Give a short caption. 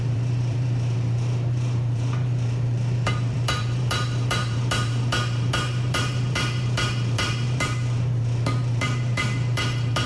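Hand hammer forging a hot 5160 steel knife blank on an anvil.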